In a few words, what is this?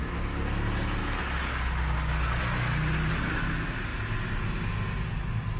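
vehicle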